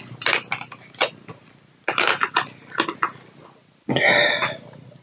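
Irregular light clicks and taps in a small room, then a short throaty vocal sound about four seconds in.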